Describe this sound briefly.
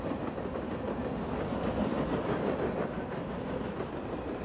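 Freight cars of a long mixed manifest train rolling past close by: a continuous rumble and clatter of steel wheels on the rails, swelling and easing as the cars go by.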